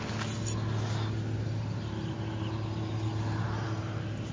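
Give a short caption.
A steady low mechanical hum, like a motor running, holding one pitch throughout with slight swells.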